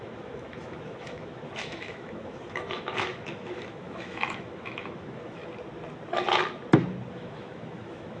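Dishes and cutlery clinking and scraping in irregular light clatters, with a louder cluster and then one sharp knock about six and a half seconds in, over a faint steady hum.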